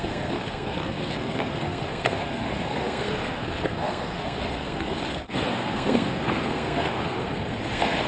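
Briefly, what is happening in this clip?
Ice hockey skates scraping and carving the ice close to the net, over a steady rushing rink noise.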